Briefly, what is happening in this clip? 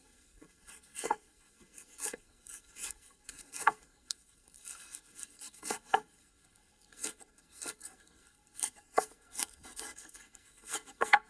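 Cleaver chopping a banana blossom on a wooden cutting board.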